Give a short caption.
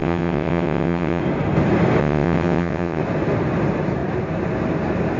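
Steady cabin noise of a Boeing airliner on final approach, the engines and rushing air heard from inside the cabin, swelling louder briefly a few times.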